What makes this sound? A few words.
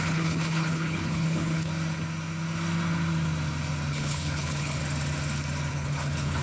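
construction machinery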